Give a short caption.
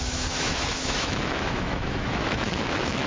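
Heavy wind noise rushing over a helmet-mounted camera's microphone as a racing motorcycle runs at speed, the engine only faintly heard beneath it.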